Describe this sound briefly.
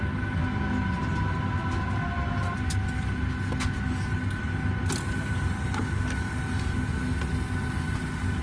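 Steady low cabin hum inside a parked Boeing 737-800 before pushback, with a thin steady whine over it and a few faint clicks.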